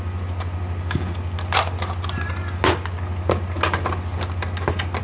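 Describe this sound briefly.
Scattered small clicks and taps as a 1/24 scale model car, its plastic body and 3D-printed front suspension, is handled and turned over by hand.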